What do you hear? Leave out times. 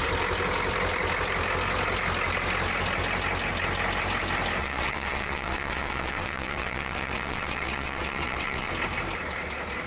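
A Ford 6.9-litre IDI diesel V8 running steadily at low speed in an old dump truck, warming up after being started.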